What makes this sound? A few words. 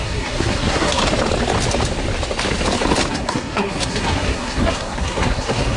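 mountain bike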